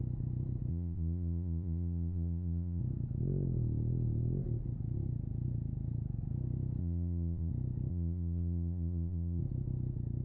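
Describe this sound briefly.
Yamaha MT-09 three-cylinder engine with an Akrapovic exhaust, running at low revs while riding.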